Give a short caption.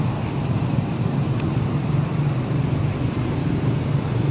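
Steady low rumble of background noise at an even level, with no distinct events.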